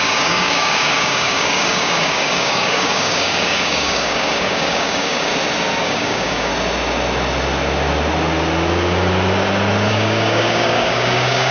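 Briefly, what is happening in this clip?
Stage 1-tuned VW Polo GTI 2.0 TSI turbocharged four-cylinder with REMUS exhaust doing a full-throttle dyno pull.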